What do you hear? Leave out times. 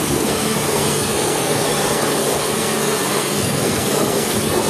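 High-pressure washer wand blasting a jet of water against a car's body and wheels.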